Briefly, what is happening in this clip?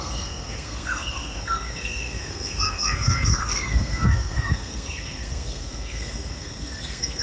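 Garden ambience of many birds calling in short, chirping notes throughout, over a steady high insect drone with short pulsing trills now and then.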